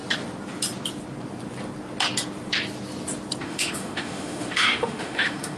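Chalk tapping and scratching on a blackboard in short, irregular strokes as figures and letters are written, over a faint steady hum.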